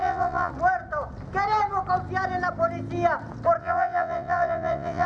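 A woman's voice speaking loudly through a handheld megaphone.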